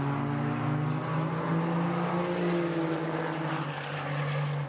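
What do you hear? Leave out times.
Diesel pickup trucks running hard down a drag strip, their engines holding a loud, steady, deep note that rises slightly in pitch.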